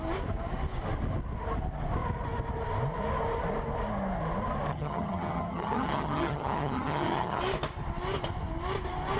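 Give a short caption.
800 hp Nissan S15 Silvia drift car heard from inside the cabin, its engine revving hard, the pitch climbing and dropping again and again as it is driven sideways. Tyres are skidding and squealing throughout.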